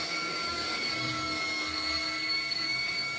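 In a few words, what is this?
electric motor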